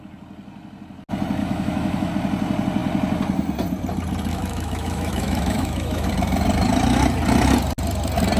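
Tractor diesel engine running with a fast, even clatter. It is faint at first, then suddenly much louder about a second in.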